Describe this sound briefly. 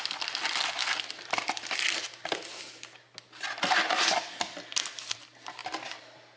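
Rustling and crinkling of foil card packs and cardboard with many small sharp crackles as a Panini Contenders hockey card box is opened and its packs are taken out and stacked.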